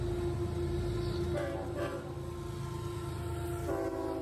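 Florida East Coast Railway diesel freight locomotive passing close by with a steady engine rumble, sounding its air horn in two blasts, about one and a half seconds in and again near the end.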